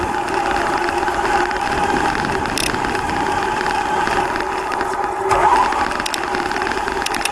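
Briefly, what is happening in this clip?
Traxxas Slash Ultimate RC truck driving, heard from a camera mounted on the truck: its electric motor and drivetrain give a steady whine, with frequent sharp clicks and rattles from the chassis.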